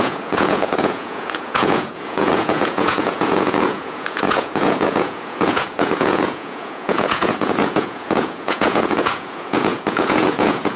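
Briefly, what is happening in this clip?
Daytime aerial fireworks.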